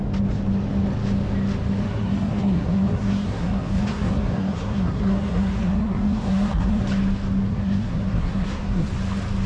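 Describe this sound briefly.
A boat engine running steadily with a low hum, over the wash of small waves and wind on the microphone, with occasional soft crunches of footsteps in sand.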